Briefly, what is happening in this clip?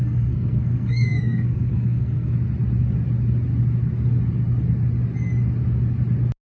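Very young kittens mewing.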